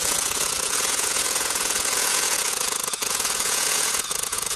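Brushless cordless impact wrench running in hammer mode, drilling into a brick with a masonry bit through a drill-chuck adapter. It makes a steady, rapid hammering rattle that eases briefly a couple of times in the second half.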